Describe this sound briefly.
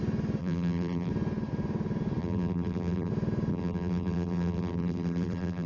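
Cammed Predator 212 single-cylinder engine of a mini bike running under way.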